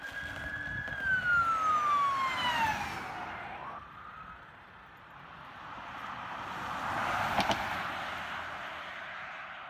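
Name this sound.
emergency siren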